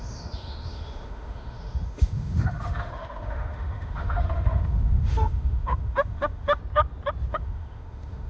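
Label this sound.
turkey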